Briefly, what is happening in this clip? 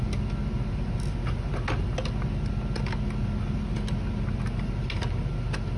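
Scattered sharp plastic clicks and taps from handling and screwing together the body of a toy radio-controlled tank, over a steady hum.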